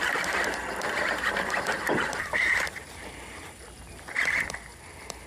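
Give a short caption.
Baitcasting reel being cranked to retrieve a chatterbait and bring in a hooked bass.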